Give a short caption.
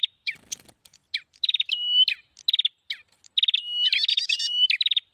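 Prenjak birds calling in a rapid, continuous chatter of sharp high chirps and short repeated trilled phrases with only brief gaps. This is the noisy, agitated prenjak call ('prenjak ribut') used as a trapping lure.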